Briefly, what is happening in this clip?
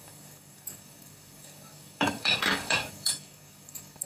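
Clinks of kitchenware against a cooking pot.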